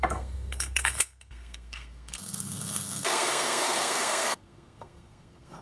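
Metal clinks of a wrench working the adjusting nuts on a band sawmill's blade-guide roller mount, as the roller is tilted down to level the blade. About three seconds in, a steady hiss follows that lasts over a second.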